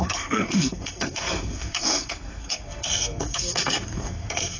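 Metal cutlery clinking and scraping on plates during a meal: a run of short, irregular clinks and knocks.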